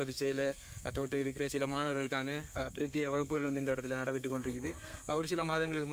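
A man speaking continuously to the camera, most likely in Tamil, with only brief pauses.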